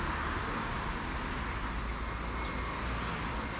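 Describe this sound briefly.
Street traffic on a busy city avenue: cars, buses and motorcycles going by under a steady low rumble.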